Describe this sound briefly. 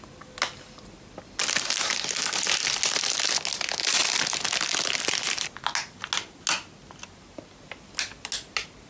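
Thin plastic food packaging crinkling as it is handled.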